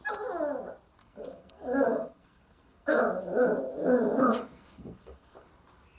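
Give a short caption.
Puppy giving a string of short barks and whines, some falling in pitch.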